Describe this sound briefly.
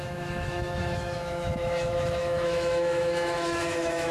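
Twin-engined radio-controlled scale model de Havilland DH.88 Comet flying past.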